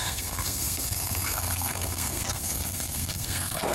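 Water splashing as a hooked bass thrashes at the surface beside the boat, with a louder splash near the end. A steady low hum runs underneath.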